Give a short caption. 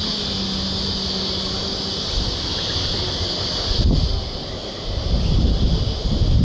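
A steady, high-pitched drone of insects calling.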